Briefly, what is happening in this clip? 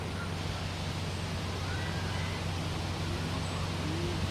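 Steady outdoor background noise, an even rushing hiss over a low hum, with a few faint bird chirps. No distinct exhaust beats from the approaching miniature steam locomotive stand out.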